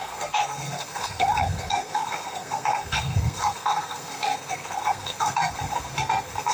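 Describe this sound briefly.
Cumin seeds and ginger-garlic paste frying in hot oil in an aluminium kadhai: irregular crackling and popping, with a few soft low bumps.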